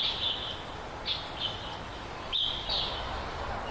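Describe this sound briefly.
Small birds chirping in woodland.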